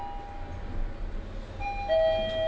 beijing, business centre, aufzüge
beijing cityscape - elevator in a big business building - place maybe not located correctly
international city scapes - social ambiences and topographic field recordings
24 May, 17:52